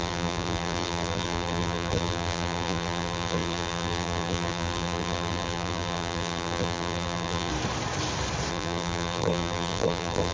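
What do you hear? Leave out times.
Onions, tomatoes and carrots sizzling in hot oil in a pot, with a spoon stirring them.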